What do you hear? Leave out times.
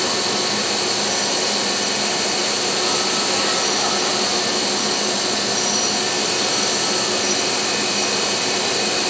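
Steady drone of running workshop machinery, an even noise with a few constant hums in it.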